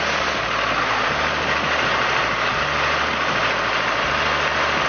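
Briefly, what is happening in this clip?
Diesel engine of a Terraplane TD38 compact tractor running steadily while the tractor is driven and its front loader is worked at a gravel pile.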